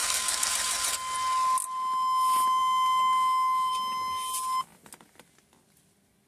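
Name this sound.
engine cranking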